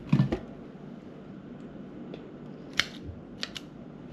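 A few scattered sharp clicks of small objects being handled, over low room noise: one near the start, a louder one about three seconds in, then a quick pair.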